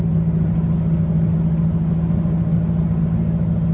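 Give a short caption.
Boat engines running steadily at speed, a low drone heard from a small boat running close behind a motor jukung.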